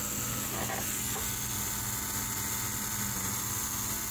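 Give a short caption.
Tattoo machine buzzing steadily as it needles skin.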